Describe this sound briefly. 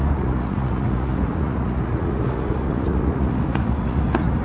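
Outdoor ambient noise: a steady low rumble.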